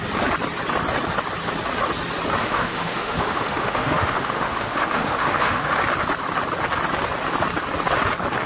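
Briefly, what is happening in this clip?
Bus engine running on the move with steady road and tyre noise, heard from inside the cab.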